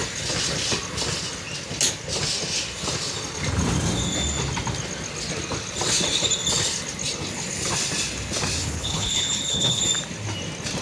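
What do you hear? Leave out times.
Passenger coaches of an Indian Railways express rolling past close by, a steady rumble with wheels clattering over rail joints.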